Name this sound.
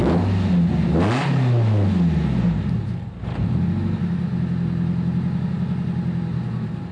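car engine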